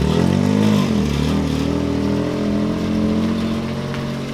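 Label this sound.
car engine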